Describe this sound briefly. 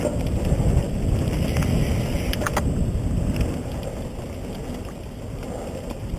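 Wind rumbling on a helmet-mounted camera's microphone, together with the tyre and trail noise of a mountain bike descending a dirt singletrack, swelling and easing with speed.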